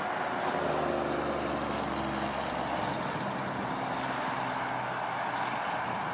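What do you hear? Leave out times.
Road-train truck diesel engine running loud and close, a steady engine drone under heavy tyre and road noise.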